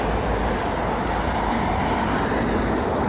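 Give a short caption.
Steady road traffic noise, an even rushing with no distinct engine note or horn.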